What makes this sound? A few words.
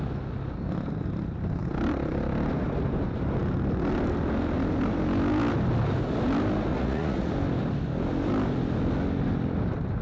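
dirt bike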